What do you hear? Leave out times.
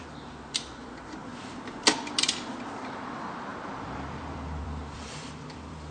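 Socket wrench tightening a transfer case drain plug back into its housing: scattered metal clicks and taps.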